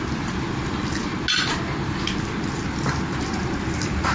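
Occasional light clinks and taps of ceramic plates and bowls as people eat by hand at the table, with one sharper clink about one and a half seconds in, over a faint low hum.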